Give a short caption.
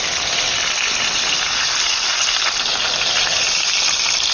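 Breaded oysters frying in hot oil and butter in a cast iron skillet, a steady sizzle with bubbling.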